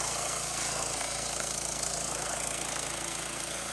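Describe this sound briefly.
Predator pressure washer's small single-cylinder Honda-clone engine running steadily on its newly fitted replacement carburetor.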